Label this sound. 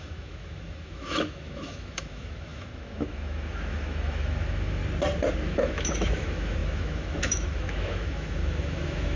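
paper cutter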